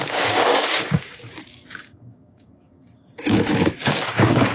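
Cardboard box being opened, its packing tape cut and torn: two stretches of tearing, scraping noise, the first lasting about two seconds and the second starting about three and a half seconds in.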